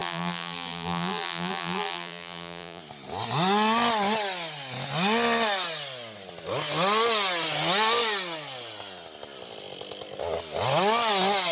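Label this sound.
chainsaw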